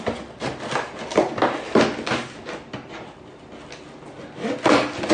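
Scissors cutting along the packing tape on a cardboard box, then the cardboard flaps being pulled open: irregular scraping and rustling strokes, loudest about one and a half seconds in and again near the end.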